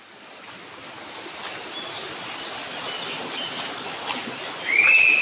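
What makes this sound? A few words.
stream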